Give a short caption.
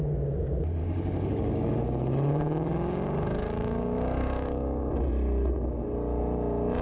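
Exhaust of a Ford Mustang Shelby GT350's 5.2-litre flat-plane-crank V8, heard at the tailpipes on the stock exhaust while driving. The note holds steady while cruising and rises briefly a few times with the throttle.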